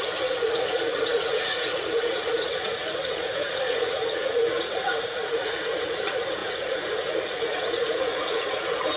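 Steady background noise with faint, short high chirps at an irregular pace of about one or two a second.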